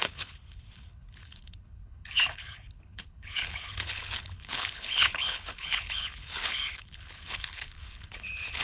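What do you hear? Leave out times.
Battery-powered electric pruning shears cutting grapevine canes: repeated short motorised snips, each with a brief high whine, sometimes several in quick succession.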